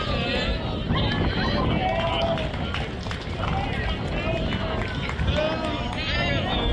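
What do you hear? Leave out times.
Several voices of players and onlookers calling out and chattering across a baseball field, too far off to make out words, over a low rumble.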